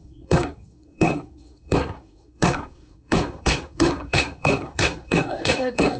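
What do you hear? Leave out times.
Sledgehammer blows on red-hot steel on an anvil as a blade is hand-forged from hardened breaker-chisel steel.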